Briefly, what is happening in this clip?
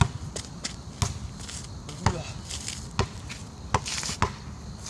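A soccer ball being juggled on the outside of the left foot.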